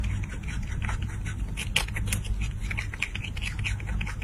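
Small rodent crunching on a piece of raw carrot held in its paws: a faint, quick, irregular series of crisp bites, with one sharper crunch about two seconds in.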